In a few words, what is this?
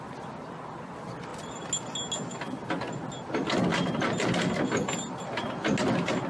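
metal jingle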